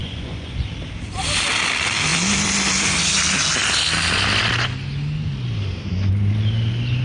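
A small ground fountain firework spraying sparks with a loud hiss for about three and a half seconds, then cutting off suddenly. A low engine hum rising and falling in pitch from a passing vehicle runs under it and carries on afterwards.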